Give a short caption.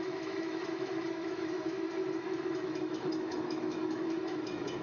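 Norfolk & Western J-class 611 steam locomotive blowing its whistle in a series of long, steady blasts as it approaches, with the running noise of the train underneath.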